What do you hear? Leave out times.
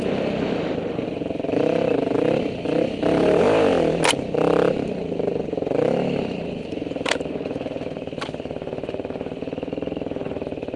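Dirt bike engine revving up and easing off over and over.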